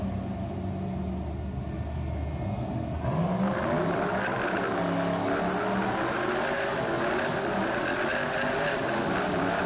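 Turbocharged drag-race car engines idling, then about three seconds in one revs up hard, its pitch climbing, and keeps running loud at high revs.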